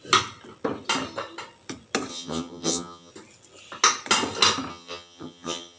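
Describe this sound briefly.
Metal ladle stirring thick payasam in a stainless steel pot, scraping and clinking irregularly against the bottom and sides.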